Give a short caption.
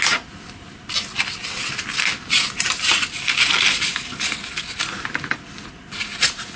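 Thin paper being folded and creased by hand: irregular rustling and crinkling with short sharp clicks as the folds are pressed flat.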